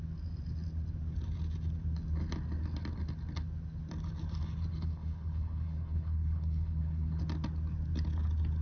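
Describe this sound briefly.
Pointed steel nib scratching across paper in short, faint strokes as letters are written in ink, over a steady low hum.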